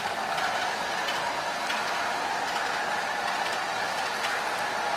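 HO-scale model freight train running along the layout track: a steady electric motor hum with the wheels rolling over the rails and faint clicks at the rail joints.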